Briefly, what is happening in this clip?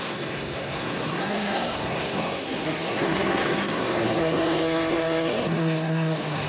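Two-stroke chainsaw running on a burning house's roof as firefighters cut through it, its engine pitch rising and falling.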